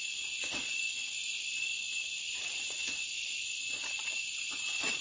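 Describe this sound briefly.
Steady high-pitched insect chorus with a thin, even whine, and light knocks and taps scattered through it at irregular intervals.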